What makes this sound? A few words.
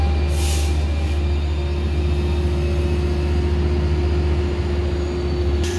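train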